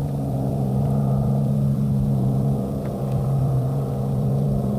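Distant Grumman Widgeon seaplane flying by, its piston engines and propellers a faint, steady low drone with a few even tones.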